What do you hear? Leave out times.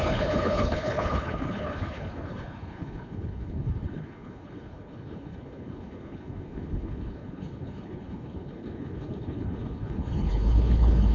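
A fast CSX coal train passing: a loud, steady rumble and clatter of the cars running over the rails.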